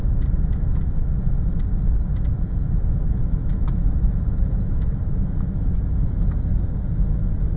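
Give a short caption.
Steady low rumble of a car's engine and road noise heard from inside its cabin as it drives slowly.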